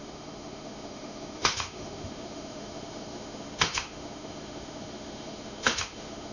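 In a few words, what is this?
nail gun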